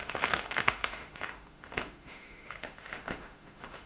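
Rustling and crinkling of something being handled: an irregular run of small crackles and clicks.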